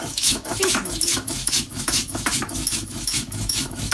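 Sil-batta grinding: a stone roller worked back and forth over a stone slab, crushing whole spices (cardamom, cloves, cinnamon, mace) with a little water into a garam masala paste. It makes rhythmic grating scrapes of stone on stone, about three to four strokes a second.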